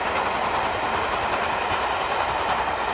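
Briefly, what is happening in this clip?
GWR Castle-class 4-6-0 steam locomotive No. 7029 Clun Castle working hard with a passenger train.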